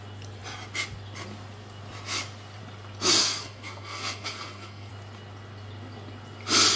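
Two loud breathy exhalations, like snorts or sighs, about 3 and 6.5 seconds in, from someone tasting the food, with a few faint clicks in between and a low steady hum underneath.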